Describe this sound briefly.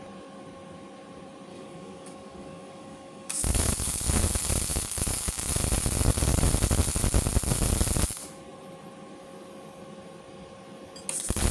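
Steady hum of a MIG-MAG inverter welding machine standing ready.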